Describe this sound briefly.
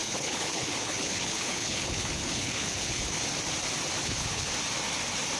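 Hailstorm: hailstones and heavy rain falling on a paved road and the ground around it, a steady dense hiss.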